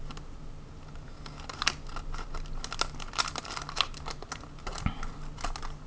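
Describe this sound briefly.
Scissors cutting across the top of a clear plastic packet.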